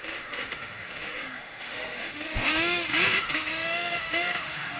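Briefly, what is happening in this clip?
Dirt bike engine heard from the rider's helmet, revving up and dropping back over and over with the throttle, with several louder surges of acceleration.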